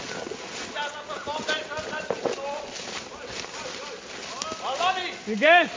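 Men shouting to each other across a forest: faint, distant calls in the first half, then one loud, close shout near the end.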